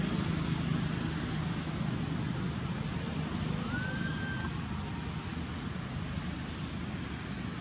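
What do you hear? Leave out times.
Outdoor forest ambience.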